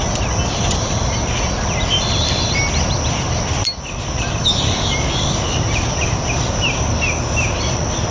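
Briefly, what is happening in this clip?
Wetland ambience: a steady high-pitched insect drone over a low, even rumble.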